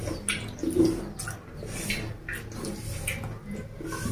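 Fingers squishing rice into oily mutton curry on a steel plate: irregular wet squelches and small clicks, with close-up chewing.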